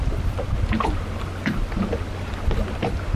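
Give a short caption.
Low rumble of wind on the microphone over a faint steady hum.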